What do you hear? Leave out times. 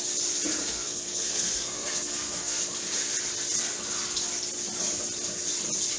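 Kitchen faucet running into a stainless steel sink as green vegetables are rinsed under the stream.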